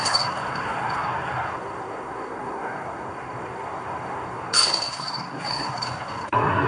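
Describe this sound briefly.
Four disc golf putts, one after another, striking the chains of a metal disc golf basket.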